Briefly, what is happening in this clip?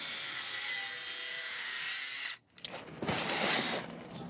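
About seven bursts of cordless power tools working softwood, each cut off abruptly: a cordless circular saw cutting a 45-degree brace from a 2x board and a cordless driver running long exterior screws through the brace into the bench leg.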